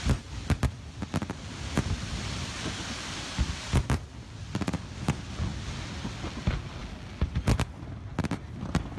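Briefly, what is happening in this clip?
Fireworks display.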